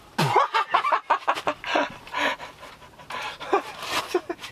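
A man panting: short, irregular breaths with some voiced gasps between them.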